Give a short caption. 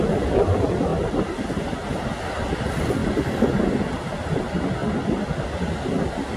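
Heavy ocean surf breaking, a steady low rumble, with gusty wind buffeting the phone's microphone.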